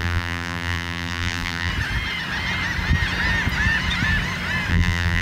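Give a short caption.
Many seagulls calling over one another without pause, a dense layer of short arching cries, with a few low thumps on the microphone.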